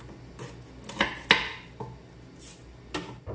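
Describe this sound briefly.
Kitchen knife slicing garlic and ginger on a wooden cutting board.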